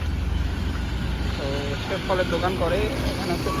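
Steady low rumble of street traffic, with people talking from about halfway through.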